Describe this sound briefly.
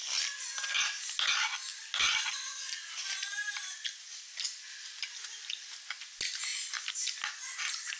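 Close-miked eating sounds: a metal spoon clicking and scraping on a bamboo tray.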